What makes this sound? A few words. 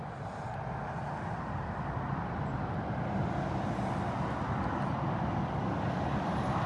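vehicle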